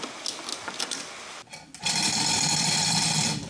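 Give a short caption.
Orange ratchet straps being tightened around a mosaic panel.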